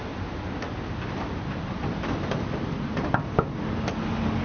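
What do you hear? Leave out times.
Rain falling on hard wet ground, a steady hiss full of scattered drop taps and splats.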